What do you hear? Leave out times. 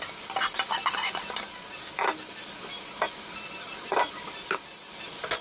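Metal spoon clinking and scraping against a plastic bowl in irregular strokes as fish pieces are stirred. A faint steady sizzle of onions frying in a pan sits underneath.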